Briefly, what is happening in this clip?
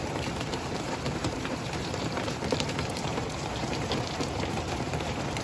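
Rain falling steadily, with scattered sharp taps of drops hitting a nearby surface.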